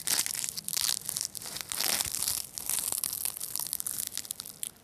Sound effects > Objects / House appliances
Crunching leaf 01
Stereo recording of small leaf being squished by hand
leaf, plant, crunch, flower